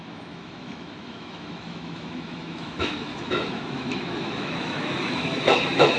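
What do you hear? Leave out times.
Tokyo Metro 16000 series electric train pulling away from the platform, its running noise growing steadily louder.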